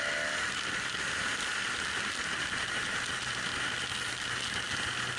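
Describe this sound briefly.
Motorcycle engine running under the rider, heard from a bike-mounted camera with wind noise on the microphone.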